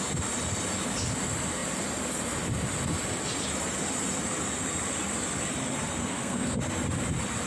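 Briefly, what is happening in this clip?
Gas brazing torch hissing steadily while the refrigerant pipework at a fridge compressor is heated.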